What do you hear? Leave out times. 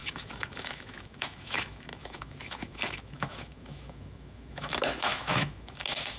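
Hands stretching, pulling and squishing fluffy slime with clay mixed in, making irregular sticky crackles, pops and tearing sounds.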